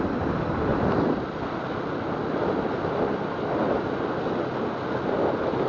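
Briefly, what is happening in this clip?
Wind buffeting the microphone of a helmet camera on a moving motorcycle: a steady rushing noise that surges and eases, with the ride's vehicle noise underneath.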